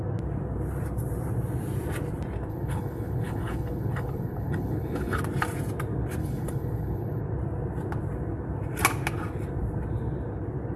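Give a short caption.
A rigid cardboard slide-out box and its paper card being handled in unboxing: scattered soft rustles and light taps.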